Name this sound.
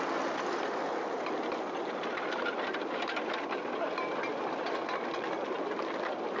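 diesel locomotive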